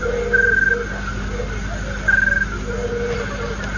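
Night chorus of frogs and insects: a short, high pulsed trill twice, with lower croaking calls between, over a steady low hum.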